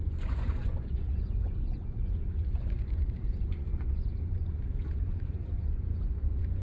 Kaohsiung City, Taiwan - Yacht
In the dock, Yacht, Birds singing